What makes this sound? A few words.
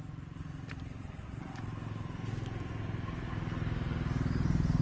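vehicle engine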